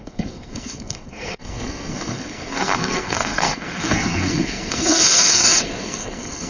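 A pug sniffing at a barrel of live fish in short, noisy, hissing breaths. The loudest comes about four and a half seconds in.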